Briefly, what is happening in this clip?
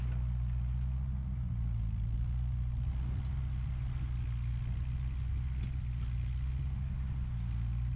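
Ford 8N tractor's four-cylinder flathead engine running steadily under load, pulling a cultivator through the ground.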